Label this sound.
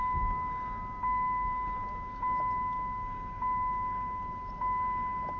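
diesel engine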